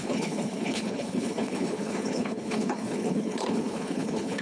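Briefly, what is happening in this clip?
Passenger train running at speed, heard from inside the coach: a steady rumble of wheels on the rails, with a few sharp clacks now and then.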